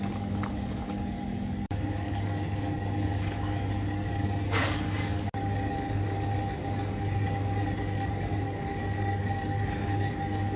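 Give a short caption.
Steady machine hum of supermarket refrigerated display cases, with faint steady tones over a low drone.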